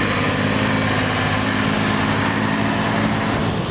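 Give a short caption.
City bus engine running as the bus drives past close by, over steady street traffic.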